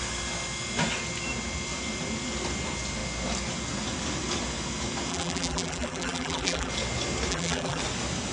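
Steady background rumble and hum of a fast-food dining room, with a few short clicks about a second in and again about six seconds in.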